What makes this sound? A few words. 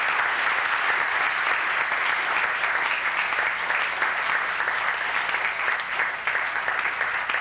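applause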